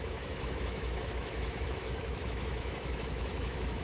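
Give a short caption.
Southern Class 377 electric multiple unit rolling across the level crossing.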